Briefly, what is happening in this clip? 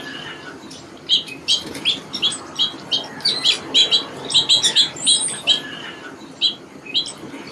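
Small songbirds chirping: a steady scatter of short, high chirps.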